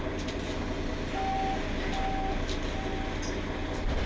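Mercedes-Benz Citaro city bus running with a steady low rumble. About halfway through, a beeper sounds four short times, about one and a half a second, and a heavy low thump comes near the end.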